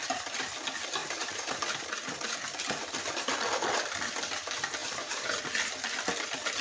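Wire whisk beating a runny egg-and-sugar mixture in a bowl, its tines ticking and scraping rapidly and continuously against the bowl.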